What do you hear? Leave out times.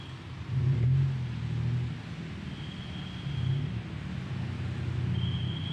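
A low rumble that swells and fades in gusts.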